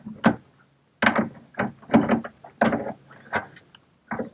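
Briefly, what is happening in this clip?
Ratcheting spanner clicking as it tightens the steering cable's retaining nut on the outboard's tilt tube, in runs of quick clicks with short pauses between.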